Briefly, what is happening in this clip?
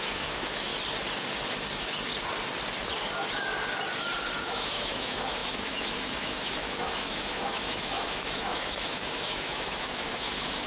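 Outdoor ambience: a steady hiss with a low hum, and faint, scattered short chirps.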